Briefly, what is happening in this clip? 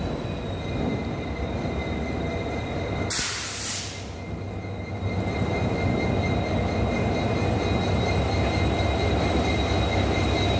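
Indian Railways WDP4D diesel-electric locomotive (two-stroke EMD engine) rolling slowly into a platform with its train.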